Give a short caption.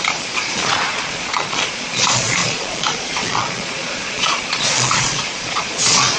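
Automatic packaging machine running: a steady clatter of mechanical clicks.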